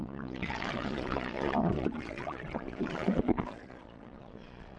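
Water splashing and sloshing as a snorkeler in a wetsuit moves against the side of a boat. It dies down to a quieter wash about three and a half seconds in.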